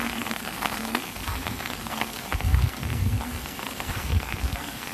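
Light rain pattering on an umbrella: many small drop taps, with a few low thumps about two and a half seconds in.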